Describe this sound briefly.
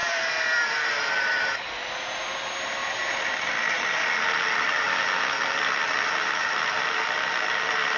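Power tool cutting into the metal of an oxygen tank: a loud, steady grinding with a whine that wavers in pitch.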